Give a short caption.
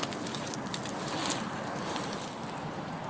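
Small wheels of a Trikke three-wheeled carving scooter rolling over coarse asphalt.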